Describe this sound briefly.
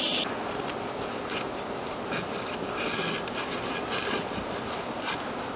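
Table saw running and cutting into the sides of a small glued-up cedar box to split off its lid, the kerf stopping just short of cutting through; a higher ringing whine comes in while the blade is in the wood.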